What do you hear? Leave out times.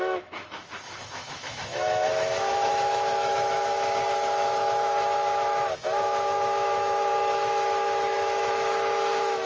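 Five-chime steam whistles on Cumbres & Toltec K-36 narrow-gauge steam locomotives. First No. 489's Nathan 5 chime blows a series of long blasts and one short toot, with the locomotive's exhaust chuffing in between.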